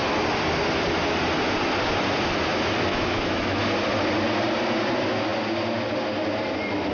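A pack of MotoGP racing motorcycles passing at full throttle, their 1000 cc four-cylinder engines at high revs in one dense, loud wail that eases slightly near the end as they pull away.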